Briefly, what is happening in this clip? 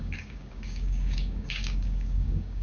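Slime being squeezed out of a plastic piping bag onto other slime: faint, scattered squishy crackles and pops that come in several short clusters.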